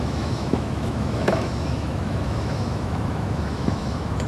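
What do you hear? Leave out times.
Outdoor background with a steady low rumble and a few light clicks and knocks from items being handled.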